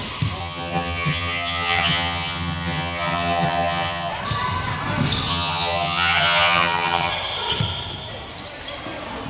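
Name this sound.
basketball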